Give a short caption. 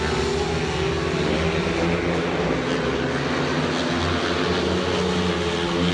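Four speedway bikes' 500 cc single-cylinder methanol engines revving together at the starting gate.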